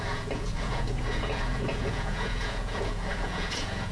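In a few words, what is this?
metal parts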